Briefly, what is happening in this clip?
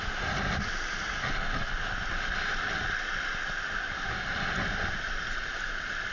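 A shallow, rocky river rushing over stones in a steady, even wash.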